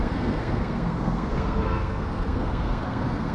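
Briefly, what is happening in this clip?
Street traffic.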